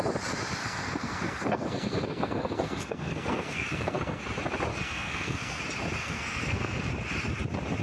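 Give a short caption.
Road and wind noise in a car travelling at motorway speed: a steady rush of tyres on tarmac.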